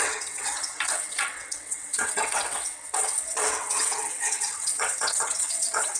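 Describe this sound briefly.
Fish pieces sizzling in hot oil in a frying pan, with a steady hiss, while a metal spatula scrapes and taps against the pan again and again, lifting the browned pieces out onto a plate.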